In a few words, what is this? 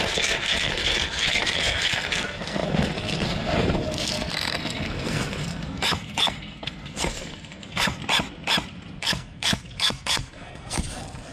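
airsoft gun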